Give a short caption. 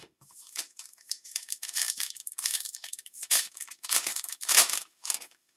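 A foil-wrapped trading-card pack being torn open.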